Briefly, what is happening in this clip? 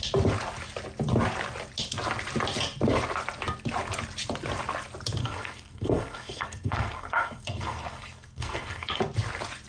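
Hands kneading and squishing raw pork pieces in a thick spiced marinade of ginger-garlic paste and gram flour.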